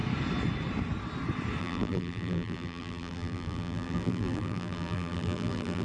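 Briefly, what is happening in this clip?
Embraer KC-390's two IAE V2500 turbofan engines running at taxi power: a steady jet rumble with a faint high whine on top.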